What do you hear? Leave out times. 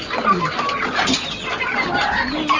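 Many chickens clucking and calling over one another, a dense, continuous chatter of short calls.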